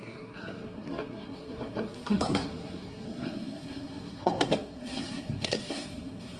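A few sharp knocks and clanks of a stainless steel food pan and its lid being handled, over a steady low hum.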